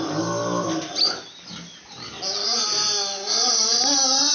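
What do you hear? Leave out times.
Farm animals calling.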